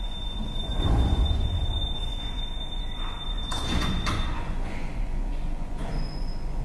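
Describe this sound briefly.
Lyon funicular car's sliding doors closing at the station.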